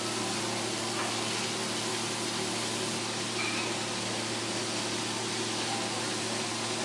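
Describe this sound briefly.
Pieces of grouper sizzling in bacon grease on a hot flat-top griddle: a steady hiss over a steady low hum.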